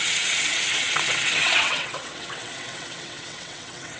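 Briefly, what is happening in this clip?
Coconut milk poured in a stream into a hot pressure cooker of masala-fried rice and chicken.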